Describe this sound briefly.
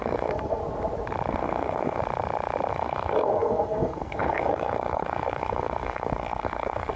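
Muffled underwater noise picked up by a submerged camera: a steady watery rush that dips briefly a few times.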